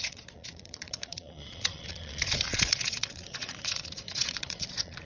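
Foil wrapper of a Pokémon trading card booster pack crinkling and tearing as it is pulled open by hand, in short irregular crackles.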